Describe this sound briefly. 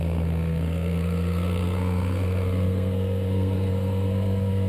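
Motorcycle engine running steadily under way, heard from the rider's own bike.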